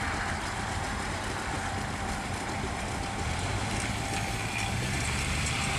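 Off-road 4x4 engine idling steadily, its low hum growing louder about three and a half seconds in.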